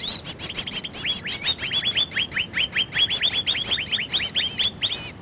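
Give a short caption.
Bird-trapping lure recording used to attract green leafbirds (cucak ijo), made from the calls of small songbirds (sirtu, jantung and trucukan hutan). It is a dense, unbroken run of rapid high chirps and twitters.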